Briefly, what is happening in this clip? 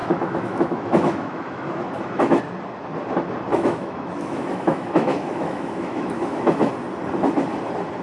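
JR West 201 series electric train running between stations, heard from inside the car.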